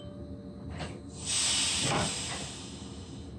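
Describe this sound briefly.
Steady equipment hum in the cab of a standing SGM Sprinter electric train.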